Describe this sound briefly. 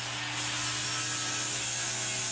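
Electric power saw cutting a wooden rafter board at an angle.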